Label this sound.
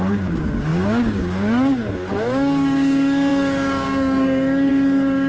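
snowmobile engine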